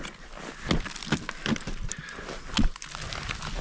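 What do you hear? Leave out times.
Ice axes and crampons striking ice in irregular sharp knocks.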